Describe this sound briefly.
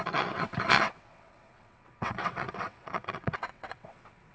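Close handling noise.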